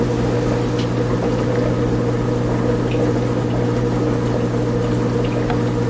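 Aquarium equipment running: a steady low hum with soft bubbling and small faint pops from air bubbles rising in the tank.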